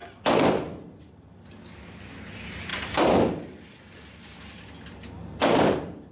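Three gunshots about two and a half seconds apart on an indoor firing range, each echoing briefly off the range's walls and ceiling.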